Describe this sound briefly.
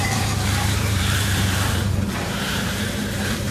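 Steel hand edger scraped along the edge of wet, freshly poured exposed-aggregate concrete against the form board: a gritty rasping hiss in uneven strokes, with a few light clicks.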